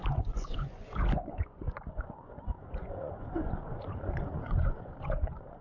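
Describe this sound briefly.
Rough water churning and splashing right at a waterproof action camera, with low thumps as waves slap the housing.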